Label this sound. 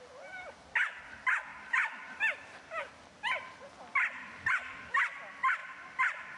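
dog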